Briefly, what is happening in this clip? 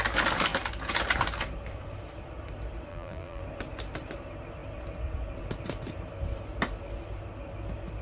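Candy packaging being handled.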